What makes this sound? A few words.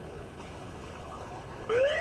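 siren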